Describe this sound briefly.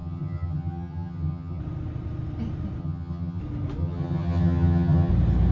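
Cabin noise inside a Scania OmniCity single-decker bus on the move: a steady drone of engine and road with a constant hum.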